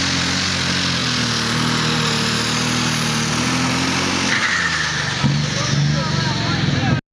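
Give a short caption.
Case IH 8950 super stock pulling tractor's multi-turbocharged diesel engine at full throttle under load during a pull.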